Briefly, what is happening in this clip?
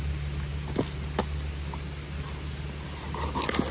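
Kitchen knife cutting bell peppers on a wooden cutting board.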